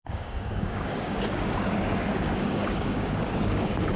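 Steady wind noise on the microphone over small waves lapping against a kayak's hull, with a couple of faint knocks. It starts after a brief silence at the very start.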